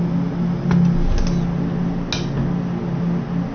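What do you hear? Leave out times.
Computer keyboard keys and mouse buttons clicking, about five sharp separate clicks, over a steady low hum.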